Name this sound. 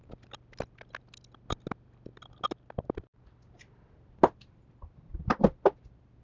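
crankshaft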